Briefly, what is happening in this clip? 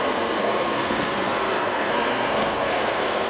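LL-302 robot vacuum cleaner running.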